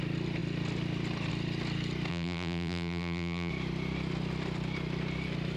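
Old Honda Astrea Grand motorcycle's small single-cylinder four-stroke engine running steadily at an even pitch, pulling in first gear up a steep cobbled track.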